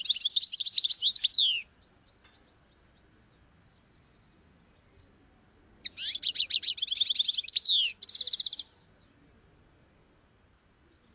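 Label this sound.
songbird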